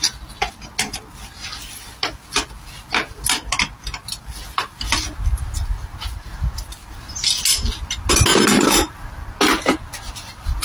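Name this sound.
hammer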